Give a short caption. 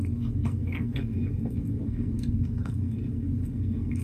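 A person chewing and biting pepperoni pizza, with short irregular mouth clicks scattered throughout, over a steady low hum.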